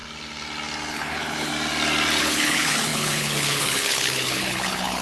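De Havilland Tiger Moth biplane flying past overhead, the drone of its Gipsy Major four-cylinder engine and propeller. It starts abruptly, grows louder over about two seconds, then falls steadily in pitch as the plane passes.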